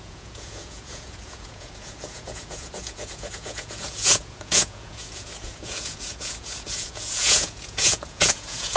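Fingers rubbing dried masking fluid off a sketchbook page: faint rubbing on paper at first, then louder, quicker strokes in the second half.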